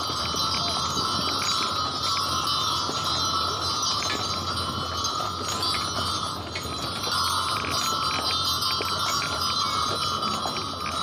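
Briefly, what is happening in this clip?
Harness bells on a team of draft horses jingling steadily as they pull the wagon, over a constant low rumble of the ride on a packed-snow road.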